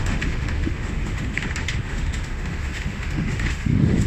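Vehicle driving along a rough dirt road: a steady low rumble of engine and tyres, with light scattered knocks and wind noise.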